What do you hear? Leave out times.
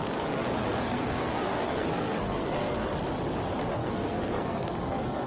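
Off-road motorcycle engine running under throttle, very loud and distorted, mixed with wind rushing over the microphone.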